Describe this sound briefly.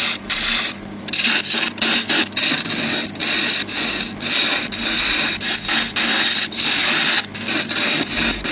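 Turning gouge cutting cherry wood spinning on a Record Power wood lathe: a continuous scraping cut, broken by many short gaps, over a steady hum.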